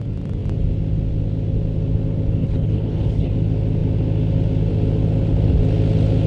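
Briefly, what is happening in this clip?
Tractor diesel engine running at a steady speed, growing gradually louder as the tractor approaches across the mown field.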